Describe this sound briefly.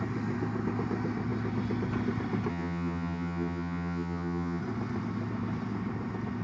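Caterpillar D7R crawler bulldozer's diesel engine running steadily under load as it pushes dirt.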